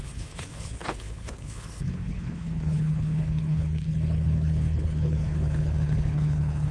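Plastic bag rustling with a few sharp crinkles and clicks. About two seconds in, a steady low engine hum takes over and stays the loudest sound.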